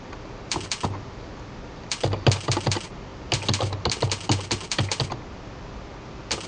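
Typing on a computer keyboard: four quick runs of keystrokes with short pauses between.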